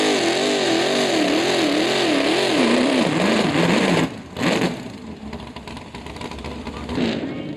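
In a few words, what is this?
pulling tractor engine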